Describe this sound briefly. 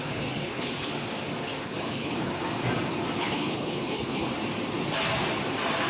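Forging-shop press machinery running.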